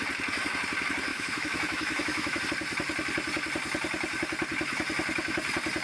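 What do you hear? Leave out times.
Diesel engine running steadily while it drives, by belts, a large circular saw blade ripping a waru log lengthwise.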